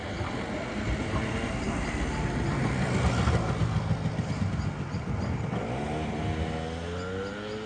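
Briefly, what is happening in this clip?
Articulated tram passing close below.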